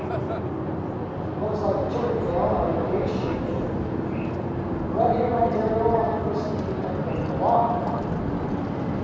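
A harness horse's hooves walking on the racetrack, with faint, indistinct voices of people talking.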